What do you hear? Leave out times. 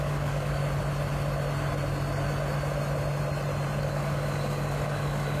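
Rice combine harvester running steadily as it cuts standing rice.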